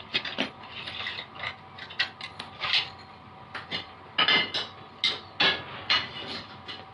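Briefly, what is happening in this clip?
Steel hand tools (a breaker bar and socket extensions) clanking and clattering against each other and the tiled floor.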